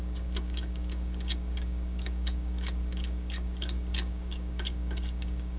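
Brake caliper piston compression tool being unscrewed by hand and pulled off the caliper: a string of small, irregular metallic clicks over a steady low hum.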